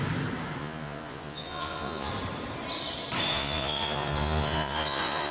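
Volleyball rally in a gym: the ball is struck sharply twice, just after the start and again a little past halfway. Between the hits come short high squeaks, which fit players' shoes on the wooden floor, and voices ring in the large echoing hall.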